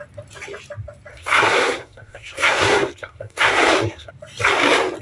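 Milk squirting into a plastic bucket as a desi cow is milked by hand: four spurts about a second apart, starting about one and a half seconds in.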